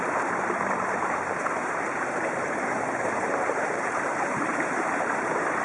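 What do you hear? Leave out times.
Harsh wind noise on the microphone of a camera mounted on a DAHON folding bicycle, mixed with water swishing as the bicycle rides through floodwater.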